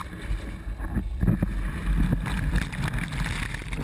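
Loud, continuous splashing and rushing of churning water right against the camera at the water's surface, with rumbling buffets on the microphone.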